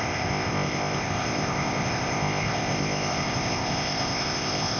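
Steady machinery hum with a faint high whine, from a powered-up CNC turning center standing idle between operations.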